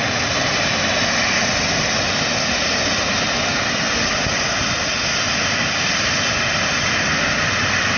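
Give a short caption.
Rescue helicopter's turbine engines and rotor running steadily on the ground before lift-off, a loud even whine over a rushing roar.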